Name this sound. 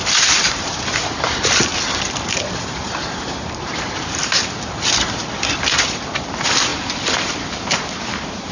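footsteps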